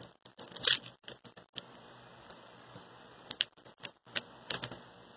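Small plastic candy wrapper of a chewy milk candy crinkling and tearing as it is opened by hand: irregular crackles, with a denser rustle about a second in.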